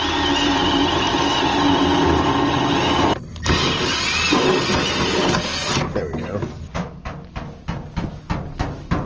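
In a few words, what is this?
band saw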